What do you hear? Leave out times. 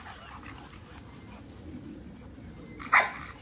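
XL American Bully dogs barking in short, scattered bursts from a kennel pen.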